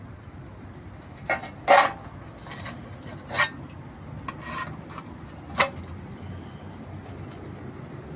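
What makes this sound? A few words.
vehicle horn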